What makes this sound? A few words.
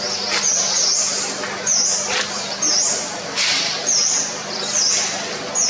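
bird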